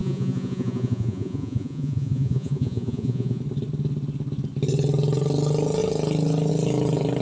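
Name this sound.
vehicle engine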